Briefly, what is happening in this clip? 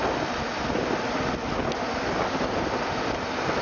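A car driving along a street.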